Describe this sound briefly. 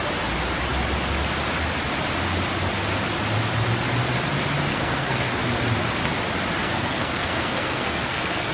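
Muddy floodwater rushing down a paved street and churning around parked vehicles, a steady, even rush.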